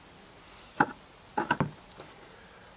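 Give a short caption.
Light metallic clicks and clinks of a bolt being fed through a steel crash bar bracket on a motorcycle frame.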